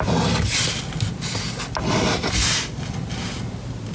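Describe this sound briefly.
A large metal coin scratching the latex coating off a scratch-off lottery ticket, in quiet, short, irregular rasping strokes, with a few light clicks of the coin against the card.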